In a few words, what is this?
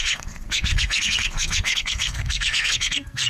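myna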